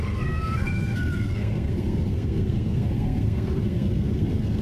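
Loud, steady low rumble of a Boeing 777 airliner heard from inside the cabin: engine and airflow noise.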